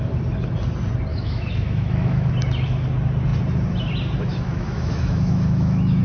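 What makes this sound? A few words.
bird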